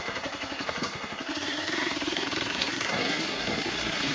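Motorcycle engine ticking over with an even, rapid putter, then running faster and steadier from about one and a half seconds in as the bike pulls away.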